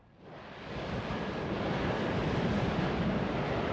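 Steady rushing noise that fades in over about the first second, after a faint click at the very start.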